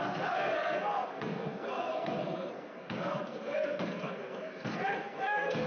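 Shouting and chanting voices from football players and fans during a match in play. Three sharp thuds of the ball being kicked come at intervals through it.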